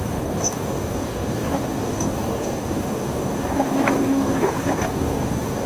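Steady rush of water pouring over a river spillway. A few faint clicks and rustles come about four to five seconds in, as a small fish is brought in on a light jig rod.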